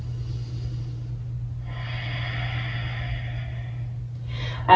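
A woman's slow, audible breathing while holding a plank: one long breath about two seconds in, lasting nearly two seconds, over a faint steady low hum. A short intake of breath near the end, just before she starts speaking.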